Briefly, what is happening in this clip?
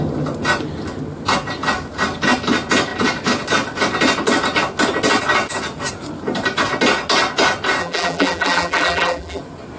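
Threaded steel stud being screwed by hand into a rivnut in a steel channel.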